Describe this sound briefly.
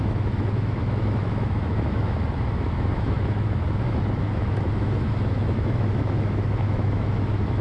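Moto Guzzi Griso's V-twin engine running at a steady cruise, a low even hum under rushing wind and road noise on the microphone.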